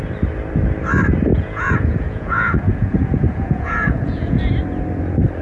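Short, harsh bird calls: three in a row about three-quarters of a second apart, then another about three and a half seconds in, over an irregular low thumping rumble that is the loudest sound, its strongest thump about a second in.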